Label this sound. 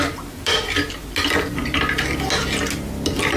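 spoon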